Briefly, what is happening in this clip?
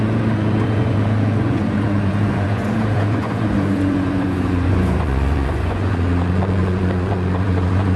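Off-road 4x4 engine pulling under load through a bog.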